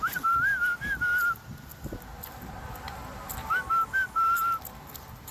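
A person whistling two short, warbling phrases about three seconds apart.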